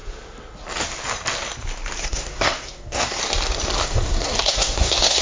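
Clear plastic bag of cabinet fittings being handled by hand, its plastic crinkling and rustling, starting about half a second in and growing denser in the second half.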